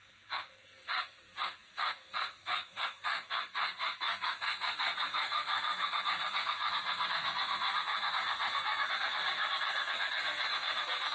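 Rapido Hunslet 16-inch 0-6-0 saddle tank model's DCC sound decoder playing steam exhaust chuffs through its small onboard speaker as the locomotive pulls away. The beats start slow and separate and quicken steadily to a rapid, almost continuous chuffing as it gathers speed.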